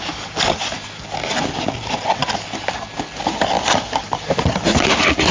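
A small cardboard blind box being opened by hand: faint rustling and scraping of the card and the packet inside, then a quick run of sharp taps and clicks about four and a half seconds in.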